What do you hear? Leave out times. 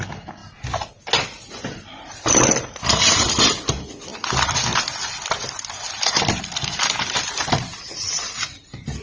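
Paper rustling and crinkling as the pages of a travel journal are pressed flat and turned by hand, in scattered short bursts with small taps.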